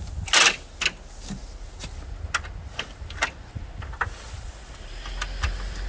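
A wire-mesh panel is set down onto the metal-and-plastic frame of a Bosch GTS 635-216 table saw, landing with one sharp clatter about half a second in, followed by a series of lighter clicks and taps as it is settled and adjusted.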